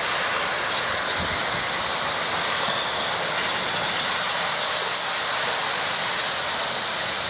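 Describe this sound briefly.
A pair of LMS Stanier Class 5 'Black Five' 4-6-0 steam locomotives approaching under steam.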